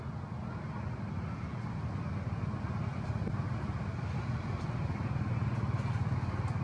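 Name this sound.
background rumble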